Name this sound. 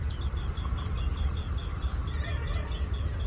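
bird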